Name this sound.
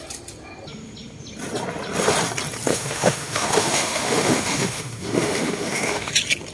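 plastic sack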